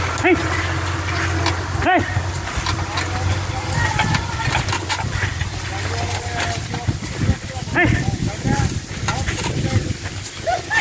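A man's short shouted "hey!" calls, three times, urging a pair of bullocks being trained to pull a cultivator. Beneath them is light rattling and clicking from the bullock-drawn implement working through the soil.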